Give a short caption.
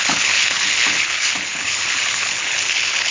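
Chicken pieces, onion and capsicum sizzling in a frying pan while a spatula stirs them, with a few soft scrapes and knocks of the spatula in the pan.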